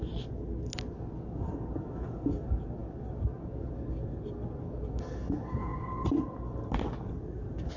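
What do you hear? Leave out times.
Handling noise from a phone held up to a screen: scattered light clicks and scrapes over a low, steady room noise.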